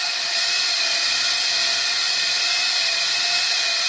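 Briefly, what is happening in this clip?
SDS rotary hammer driving a dry core bit into a wall, running continuously under load with a steady, unchanging high whine.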